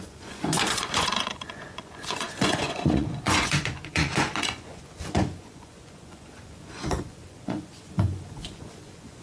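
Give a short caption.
Plastic DVD case being handled.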